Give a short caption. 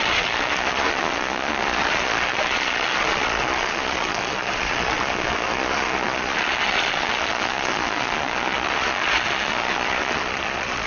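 Sea water washing with wind on the microphone, a steady rush with no engine tone.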